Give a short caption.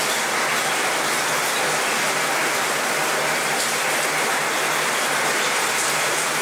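Steady rain falling on a cruise ship's mostly metal balcony, the drops rattling on the metal railing and fittings, with an occasional single louder drop.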